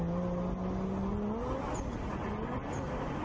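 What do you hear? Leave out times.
Car engine revving hard in quick repeated rises and falls of pitch, with a couple of longer climbing revs, over the squeal and rush of tyres skidding as the car drifts.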